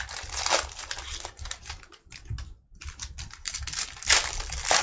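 Foil wrapper of a trading-card pack crinkling and crackling as it is torn open by hand, with sharper crackles about a second in and twice near the end.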